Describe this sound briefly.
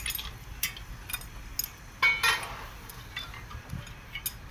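Irregular sharp metallic clinks and taps of steel engine parts and hand tools being handled, as push rods are fitted into a truck diesel engine's cylinder head.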